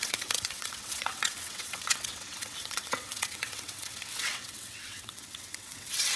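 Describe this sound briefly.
Eggs frying in butter on a ceramic-coated flat-top griddle: a steady sizzle full of small pops and crackles.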